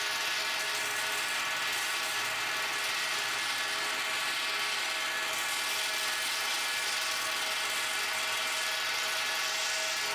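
Pneumatic air hammer with a tube-beading tool hammering steadily without a break against the ends of steam-locomotive boiler tubes, rolling the tube ends over onto the tube sheet so they act as stays against boiler pressure.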